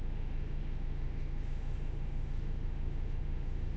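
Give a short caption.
Volvo B10BLE 6x2 city bus's diesel engine and ZF automatic gearbox running at a steady, even pace while the bus is under way, heard from inside the passenger area as a continuous low rumble. A few faint light rattles come through now and then.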